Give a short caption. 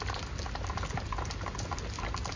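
Steady rain falling on leaves and wet rock: a dense, even stream of many small drop hits with no letup.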